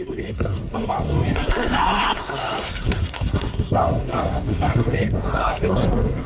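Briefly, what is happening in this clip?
Water splashing and churning as a giant catfish thrashes its tail and swims off from the lake edge.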